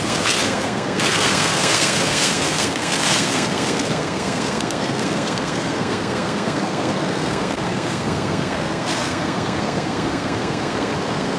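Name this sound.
plastic bag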